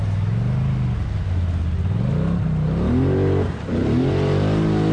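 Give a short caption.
Polaris Sportsman Highlifter ATV engine running under changing throttle, its pitch rising and falling several times.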